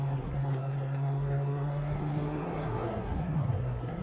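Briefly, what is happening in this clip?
Subaru WRX's turbocharged flat-four engine and road noise heard from inside the cabin.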